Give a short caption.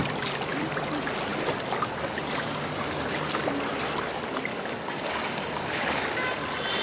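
Even rushing noise of river water and wind around a canoe on the move.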